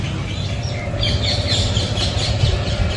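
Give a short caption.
Birds chirping in quick rapid series.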